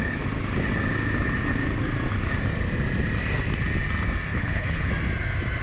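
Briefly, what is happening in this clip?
Motorcycle engine running steadily at low speed, heard on board while riding, with a steady high whine over the low engine rumble.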